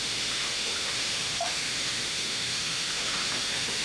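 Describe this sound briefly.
Bathroom faucet running steadily into a filling sink, a constant hiss of water.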